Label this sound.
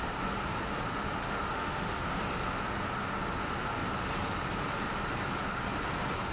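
car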